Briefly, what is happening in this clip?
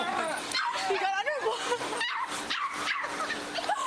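A small wet puppy yipping and whimpering as it is lifted out of a swimming pool and handed over, amid people's voices.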